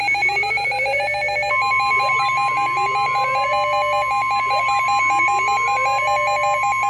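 Midland NOAA weather radio's alert alarm going off for a warning: a rapid pulsing beep with repeating rising siren sweeps. About one and a half seconds in, the broadcast's long steady warning tone joins it. The pulsing alarm cuts off about six and a half seconds in, leaving only the steady tone.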